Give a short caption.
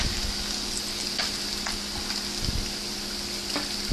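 Battered smelt deep-frying in a pot of vegetable oil: a steady sizzle with scattered sharp clicks and crackles.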